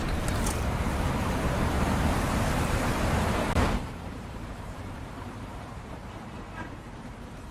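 Road traffic noise: a steady, loud rush that drops suddenly to a quieter street ambience about four seconds in.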